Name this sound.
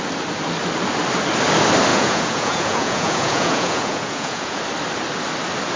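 sea waves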